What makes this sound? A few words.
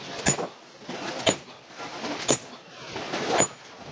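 sledgehammer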